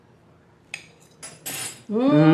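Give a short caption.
A fork clicks against a plate a couple of times.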